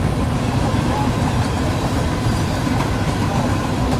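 Freight train of covered hopper cars rolling past at a steady pace: the continuous rumble and rattle of steel wheels on the rails, with a faint steady high tone above it.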